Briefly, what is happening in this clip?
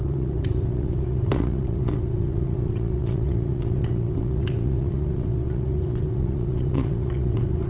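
A person quietly chewing chocolate, with a few faint scattered mouth clicks, over a steady low hum.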